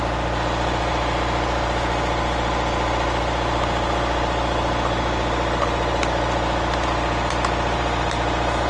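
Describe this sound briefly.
A yacht's engine running steadily, a constant hum heard from inside the cabin.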